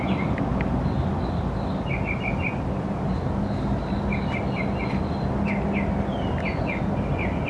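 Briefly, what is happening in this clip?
S.M.C. Laguna KB36 ceiling fan running with a steady low hum and rush of air.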